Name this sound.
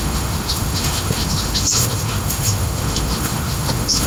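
bird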